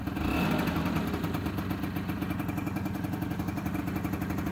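Kymco Super 9 scooter's two-stroke air-cooled engine running just after starting up, now starting readily after long storage. Engine speed rises briefly about half a second in, then the engine settles to a steady idle.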